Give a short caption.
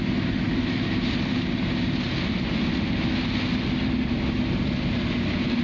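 Vehicle engine running steadily while driving through heavy rain, heard from inside the cab, with the hiss of rain and tyres on the wet road.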